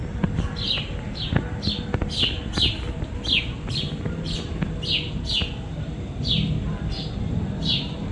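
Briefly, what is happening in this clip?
A small bird chirping.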